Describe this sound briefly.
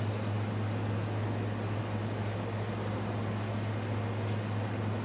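Steady machine hum.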